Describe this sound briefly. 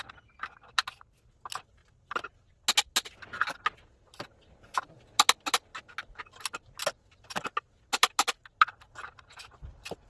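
Torque wrench ratcheting and metal clinking as the new dual-mass flywheel bolts are tightened.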